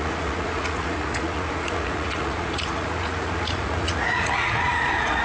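A rooster crows once, a long call that starts about four seconds in and falls slightly in pitch. Scattered small clicks of eating and handling food sound under and before it.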